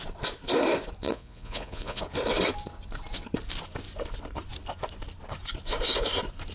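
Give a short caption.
Close-miked eating sounds: noodles being slurped from spicy soup and chewed, in irregular wet bursts.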